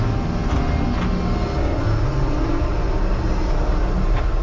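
Skid steer engine running steadily, heard from inside the operator's cab, with the pitch rising briefly about two seconds in as the machine works.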